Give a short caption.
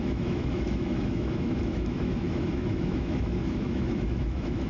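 Steady cabin noise of a Boeing 737-800 taxiing, its CFM56-7B turbofans running at taxi power: an even low rumble with a faint steady whine above it.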